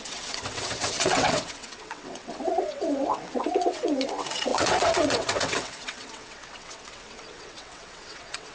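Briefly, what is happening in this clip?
Domestic pigeons cooing in several wavering bouts, with three loud rustling bursts.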